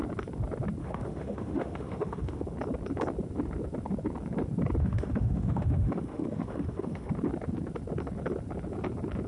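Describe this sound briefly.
A continuous rumbling noise track played as white noise for sleep. It is heavy in the low end and full of constant fine crackling, with no pitch or rhythm.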